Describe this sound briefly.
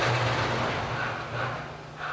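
SY class 2-8-2 steam locomotive working hard up a grade with a loaded coal train.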